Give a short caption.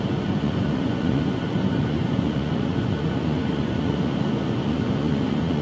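Steady cabin roar of a Boeing 737 MAX 9 descending toward landing, its CFM LEAP-1B engines and the rushing airflow heard from a seat over the wing.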